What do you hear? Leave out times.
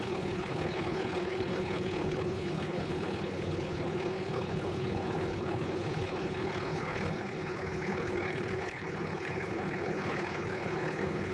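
Helicopter hovering, its turbine engine and rotor running steadily.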